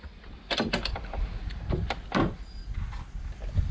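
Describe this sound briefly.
Pneumatic nail gun firing nails into wooden pallet boards: a string of sharp, irregularly spaced shots, several of them loud, with quieter knocks between.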